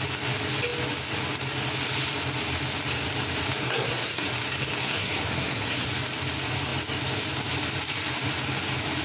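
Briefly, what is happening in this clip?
Shredded chayote stir-frying in a hot wok: steady sizzling, with a spatula stirring and scraping through it, over a steady low hum.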